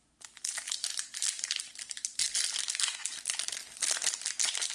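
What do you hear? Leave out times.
Foil wrapper of a Garbage Pail Kids Chrome trading card pack crinkling as it is torn open by hand: two brief rustles.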